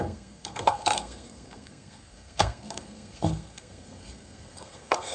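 A few light clicks and knocks at uneven spacing, the first as an AA battery is pressed into the plastic quartz clock movement's battery holder, the rest from the clock panel being handled.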